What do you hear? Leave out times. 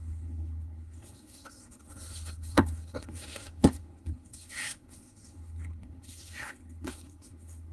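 Paper and card being handled: soft rustles and slides of paper and manila tags.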